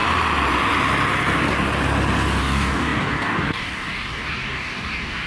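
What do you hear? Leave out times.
City buses' engines and passing traffic.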